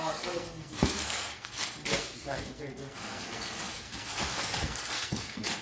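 Cardboard shipping box being pulled open by hand, its flaps scraping and tearing, with a few sharp knocks.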